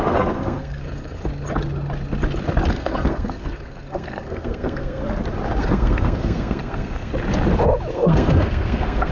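Mountain bike ridden fast down a dirt trail, with the rush of tyres and wind on the microphone and a run of rattles and knocks from the bike over rough ground.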